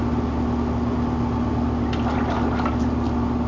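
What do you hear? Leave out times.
Steady hum of an outdoor air-conditioning condenser unit running.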